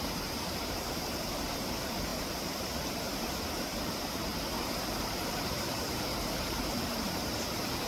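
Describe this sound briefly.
Mountain stream water running steadily over small rock cascades, a continuous rushing hiss.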